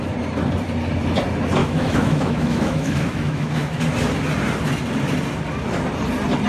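Historic tram running along street rails, heard from inside the wooden car: a steady low hum from the running gear, with scattered clicks and rattles from the wheels on the track.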